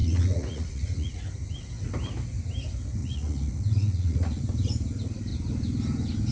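Amaranth stems snipped with scissors and leaves rustling as they are laid on a woven tray, with a few faint sharp ticks. A bird repeats a short rising-and-falling chirp about twice a second, stopping about two thirds of the way through, over a low distant engine hum.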